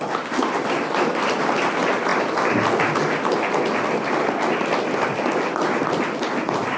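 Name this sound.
applause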